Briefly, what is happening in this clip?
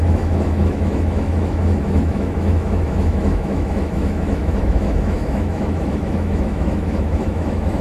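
A Vande Bharat Express electric train set running along the track, heard from inside the driver's cab: a steady deep rumble with no breaks.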